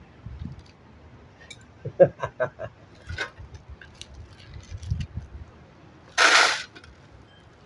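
Small metal shed-kit hardware (screws and fittings) clinking and rattling as it is handled and sorted by hand, with a quick run of light clinks about two seconds in. A short rush of noise, the loudest sound, comes about six and a half seconds in.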